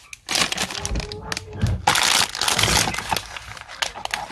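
Thin plastic packaging bags crinkling and rustling in uneven bursts as they are handled and shifted about, with a few small sharp crackles.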